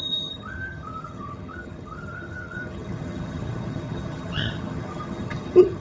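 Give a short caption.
Ceramic bird water whistle blown empty.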